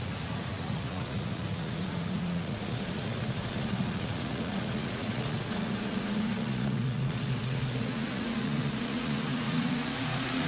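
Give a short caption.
Modified 4x4 pulling truck's 429 Ford V8 running hard under the heavy load of a pull. The engine note is steady and creeps up in pitch and loudness as the run goes on.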